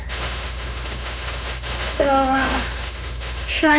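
A girl's short hummed vocal sound about two seconds in, over a faint steady low hum; she begins speaking near the end.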